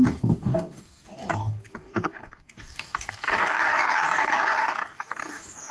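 A large plastic tub is handled and set down with heavy thumps and knocks about half a second in. About three and a half seconds in, dry food is poured from a plastic bag into a plastic tub, rattling steadily for about a second and a half.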